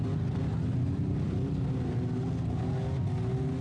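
Demolition derby trucks and vans with their engines running and revving, several at once, the pitch rising and falling as they push and maneuver.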